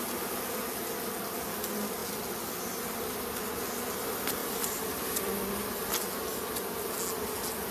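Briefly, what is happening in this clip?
A wild colony of honey bees buzzing in a dense, steady hum while their nest in a hollow tree trunk is opened and the comb is taken out.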